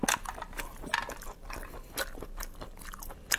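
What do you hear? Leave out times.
Close-miked mouth sounds of a person biting and chewing cooked abalone, a dense run of quick irregular clicks and smacks, over a low steady hum.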